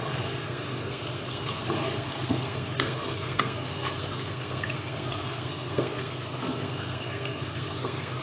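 Spring rolls of glutinous rice (rice turon) frying in a pot of hot oil, the oil bubbling and sizzling steadily over a low hum. Light clicks and taps come every second or so from a wooden spatula and metal tongs against the pot and a steel mesh strainer as the rolls are turned and lifted out.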